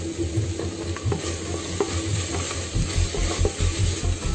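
Onion-tomato masala sizzling in the oil of a pressure cooker pot while a wooden spatula stirs it, scraping and knocking against the metal. The stirring settles into regular strokes in the second half.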